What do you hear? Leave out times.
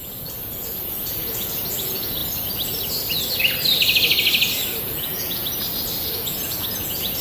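Forest birds chirping and calling over a steady high-pitched insect hiss.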